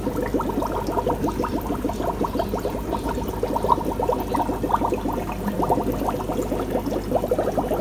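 Aquarium aeration bubbling steadily in a fish tank: a dense, fast patter of air bubbles breaking at the water surface.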